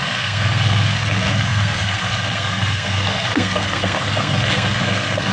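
Thin slices of beef cooking in a pan with a little water, sizzling steadily, over a low steady hum. One sharp click about three seconds in.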